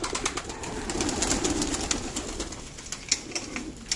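A crowded flock of domestic pigeons cooing in a low steady murmur while feeding on scattered grain, with many quick irregular clicks of beaks pecking on the concrete floor.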